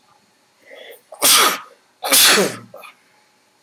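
A person sneezing twice in quick succession, both sneezes loud and about a second apart, after a short intake of breath.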